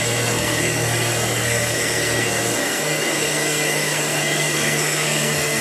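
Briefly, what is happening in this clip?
Syma S103 toy RC helicopter's small electric motors and spinning rotors, whining steadily in flight. The pitch rises and falls a little now and then.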